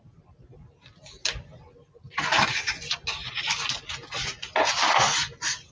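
A single click, then about four seconds of paper rustling and scraping as a page of a picture book is handled and turned.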